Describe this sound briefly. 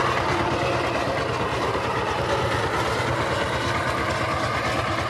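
Single-cylinder diesel engine of a two-wheel power tiller running steadily under load as it drags a leveller across tilled soil, a fast even chugging whose pitch wavers slightly now and then.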